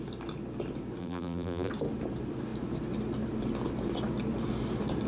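Close-up chewing of a mouthful of soft chorizo egg scramble, with many small wet mouth clicks scattered irregularly throughout.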